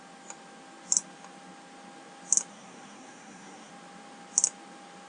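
Computer mouse buttons clicking: three short, sharp clicks about a second and a half apart, with a fainter tick just before the first, over a faint steady hum.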